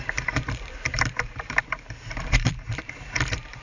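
Handling noise from a handheld camera being swung about: irregular knocks, clicks and low rumbling bumps on the microphone.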